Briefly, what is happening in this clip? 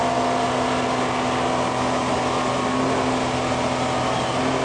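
Buick Grand National's V6 held at steady high revs through a burnout, the rear tyres spinning on the pavement with a constant hiss. Crowd voices can be heard underneath.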